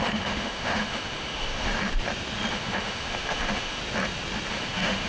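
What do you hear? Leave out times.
Irregular scuffs and knocks of hands and bare feet against wet rock, over a steady hiss of trickling water.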